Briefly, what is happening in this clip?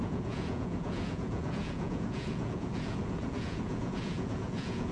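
Rack-and-pinion steam locomotive working steadily along a rack section.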